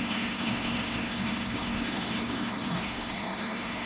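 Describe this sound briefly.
Electric drill boring a hole through a black metal heatsink panel, its motor whine shifting in pitch a few times.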